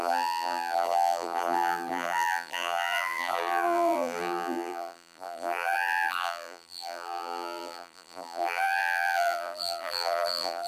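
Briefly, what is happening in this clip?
Three-and-a-half-week-old Cardigan Welsh Corgi puppies howling together.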